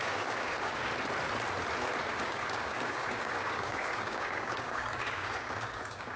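Congregation applauding, a dense steady patter of many hands clapping that fades out near the end.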